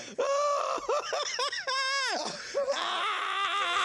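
A person laughing loudly in high-pitched shrieks, the pitch swooping up and down.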